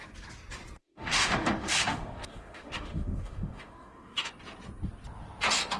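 Metal radiator fan shroud being handled into place and bolted down: a few sharp scrapes, knocks and rattles of sheet metal, with a brief cut in the sound about half a second in.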